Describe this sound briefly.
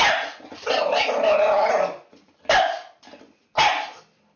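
Bulldog puppy fussing in protest at her bath: many short, sharp barks and yaps, broken by three longer, wavering complaining calls.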